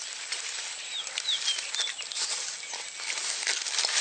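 Food frying in hot oil, a steady crackling sizzle with scattered pops. A few short bird chirps come between about one and two seconds in.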